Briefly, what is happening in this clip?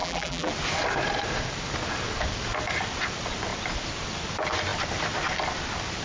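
Handling noise from a foam board model plane's battery bay: scattered light clicks, taps and rustles as hands work at the fuselage.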